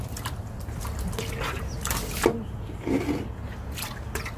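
Water sloshing and dripping in a large metal cauldron as a rubber-gloved hand stirs doenjang into it and lowers pieces of eel in, with a few short sharp splashes.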